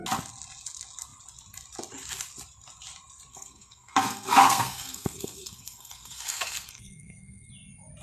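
Banana leaf crinkling and rustling as it is handled, with a louder rustle about three and a half seconds in. Faint repeated bird chirps near the end.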